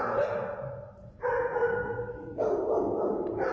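Shelter dogs barking in their kennels, several at once, in loud overlapping bouts that break off and start again about every second.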